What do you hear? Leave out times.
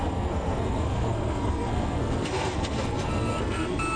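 Steady rush of air and engine noise in the cockpit of a Boeing 727-200 on final approach.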